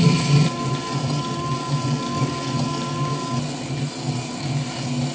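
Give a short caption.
Motor-driven 1:6 scale five-cylinder metal radial engine model running, its gears, pushrods and rocker arms making a steady whirring clatter with a fast rhythm.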